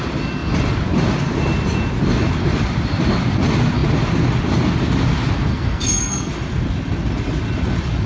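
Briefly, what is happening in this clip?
Freight train of autorack cars rolling steadily past: a low rumble of steel wheels with regular clicks over the rail joints, and a faint thin wheel squeal on and off.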